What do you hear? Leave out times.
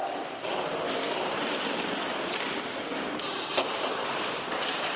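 Indoor airsoft game.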